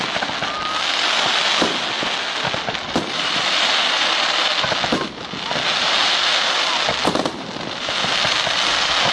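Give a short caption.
Firework fountains spraying sparks.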